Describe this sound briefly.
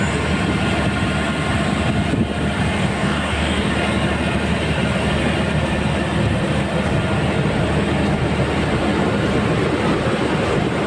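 Steady, loud drone of a passenger train standing at the platform, with a low, even hum typical of the diesel generator sets in its power van running to supply the coaches.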